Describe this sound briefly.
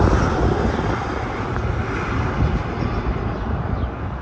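Low rumble of a passing vehicle fading away.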